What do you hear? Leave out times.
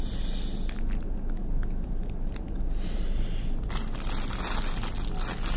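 Thin clear plastic bag crinkling and rustling as hands squeeze and open it around a syrupy sweet.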